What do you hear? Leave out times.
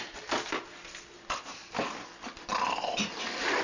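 Gift-wrapping paper and ribbon being ripped and crumpled in short rough bursts, with growling, grunting vocal noises of effort.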